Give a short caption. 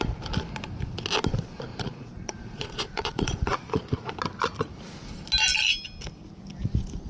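Rotary rock-tumbler barrel being opened by hand: a string of small metal clicks, clinks and scrapes as the lid nut, washer and metal lid are worked loose.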